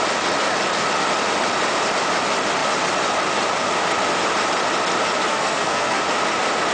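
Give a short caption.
YITAI velvet tape needle loom running at speed: a steady, unbroken mechanical noise with a constant high tone through it.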